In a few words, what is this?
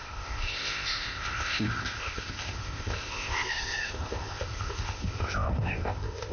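fox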